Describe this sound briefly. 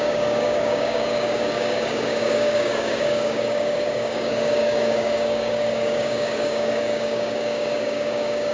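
Hoover Swivel XL Pet bagless upright vacuum cleaner running steadily while it is pushed over a rug. Its motor gives a steady whine over the rush of air, with the brushroll turning on a newly fitted good belt.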